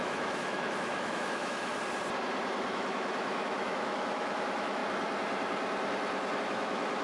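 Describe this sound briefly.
Heidelberg Mercury web offset press running in production: a loud, steady mechanical din of rollers and drives with several constant whining tones.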